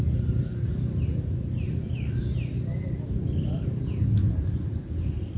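A bird calling over and over with short, high, falling chirps, about two a second, over a low steady rumble of outdoor noise. There is one faint click about four seconds in.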